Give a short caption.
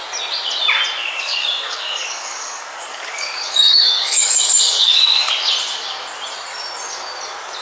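Lories and lorikeets in a walk-in aviary calling: many short, high chirps and squawks that come in scattered bursts over a steady hiss.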